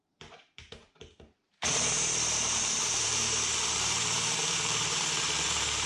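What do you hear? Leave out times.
Cordless drill with a 5 mm bit drilling the head off a blind rivet in a motorcycle exhaust end cap: after a few short clicks.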